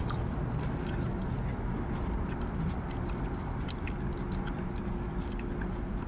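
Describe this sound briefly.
Close-up eating: chewing and biting food, with many small crunches and mouth clicks over a steady low hum.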